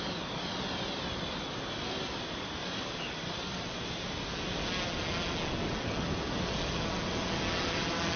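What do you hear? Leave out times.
Fishing drone's rotors whining as it flies out with the bait line.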